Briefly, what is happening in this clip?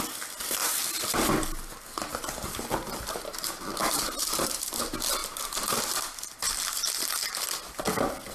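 Trading-card packaging being handled and opened: irregular crinkling and tearing of foil pack wrappers and box wrap.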